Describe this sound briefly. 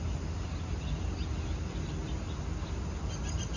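Steady low outdoor rumble, with faint high bird chirps a few times.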